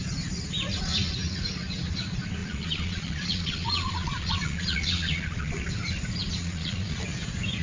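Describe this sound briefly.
Wild birds chirping and calling.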